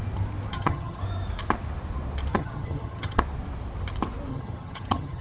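Skipping rope on a paved path, one sharp slap about every second as each turn of the rope strikes the ground during single-leg hops, over a low steady rumble.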